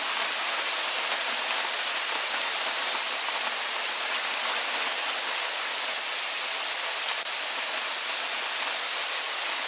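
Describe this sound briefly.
Steady rain falling, an even hiss with a fine patter of drops that holds at the same strength throughout.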